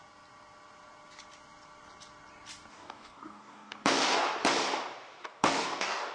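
Handgun shots fired in quick succession: a string of about five loud cracks over some three seconds, each dying away quickly. A few faint, sharp cracks come before them.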